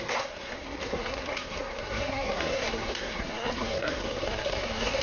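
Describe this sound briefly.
Ground beef, onion and beans sizzling in a pot while a wooden spatula stirs and scrapes through them, with sharp clicks of the spatula against the pot.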